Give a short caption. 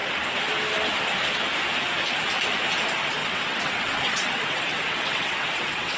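Heavy rain falling steadily: a dense, even hiss of rain hitting wet ground, puddles and leaves, with a few sharp drop ticks.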